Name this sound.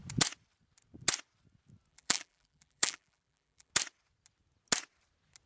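rifle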